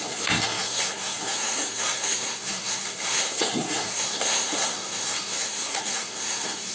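Hands working shampoo lather into a wet boxer dog's coat: soft, continuous wet rubbing and squishing of foam in a small tiled shower, with one brief sharper sound about half a second in.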